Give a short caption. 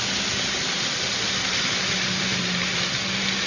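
N scale model train running around the layout's track: a steady hiss with a faint low hum that comes and goes.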